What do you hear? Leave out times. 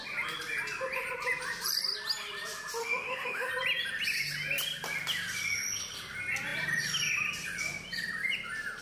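White-rumped shama singing continuously: a fast, varied run of clear whistled phrases that rise and fall in pitch, mixed with some harsh, scratchy notes.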